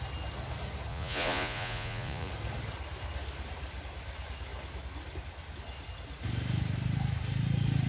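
A motor engine running steadily, getting louder about six seconds in, with a short hissing splash about a second in as a cast net lands on the water.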